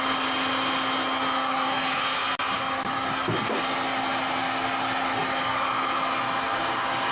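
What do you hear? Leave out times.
Electric heat gun blowing steadily over wet epoxy resin: an even rush of air with a steady motor hum.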